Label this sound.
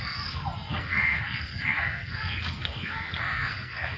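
crow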